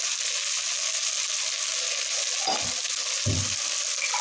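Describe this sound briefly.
Brinjal and spices frying in oil in a pressure cooker pan, a steady sizzle with a few knocks of a steel ladle.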